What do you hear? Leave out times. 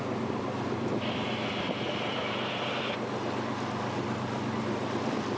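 A boat's engine running steadily under way, with the wake rushing and splashing behind the hull and wind on the microphone. A higher hiss comes and goes a few times.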